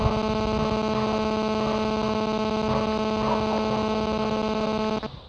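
Steady electrical hum made of several even pitched tones, which cuts off suddenly about five seconds in and leaves near quiet with a few faint low clicks.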